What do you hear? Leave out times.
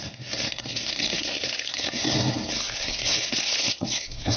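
Plastic courier mailer bag being slit with a craft knife and torn open by hand: continuous crinkling and tearing of the plastic film.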